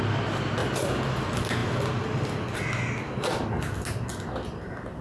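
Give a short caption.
Scissors cutting and scraping at plastic packing tape on a cardboard shipping box, with tape rustling and three sharp clicks.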